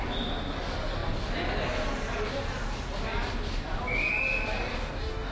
Rong Mueang Rd, Khwaeng Rong Muang, Khet Pathum Wan, Krung Thep Maha Nakhon, Thailand - Taxistand am Huang Lampong-Bahnhof in Bangkok
The atmosphere of traffic, people and the whistling of the taxi warden in the nicely reverberating front hall of the Huang Lampong train station in Bangkok, while waiting for the early morning train to Surathani to leave, my and my 2 sons with coffee, hot chocolate and pastry.
5 August 2017, 06:45